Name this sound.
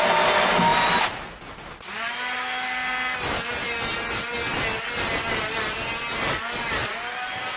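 power tool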